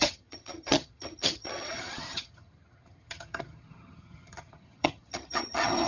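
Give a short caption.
Two screws being removed from the housing of a JBL PartyBox Stage 320 party speaker: sharp clicks and scraping from the screwdriver and screws, in two spells with a pause between.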